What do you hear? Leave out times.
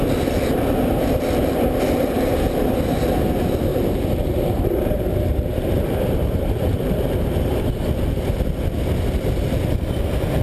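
Street luge wheels rolling fast on smooth new asphalt, a steady road roar, with wind rushing over the camera microphone.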